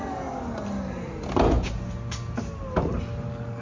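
Power liftgate of a 2023 Honda CR-V Hybrid closing: its electric motor whines steadily, slowly falling in pitch. There is a loud thump about one and a half seconds in and a smaller click near three seconds.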